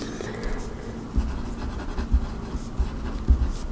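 Pen writing on paper, faint irregular scratching strokes as an equation is written, with a few soft low knocks of the pen and hand on the desk.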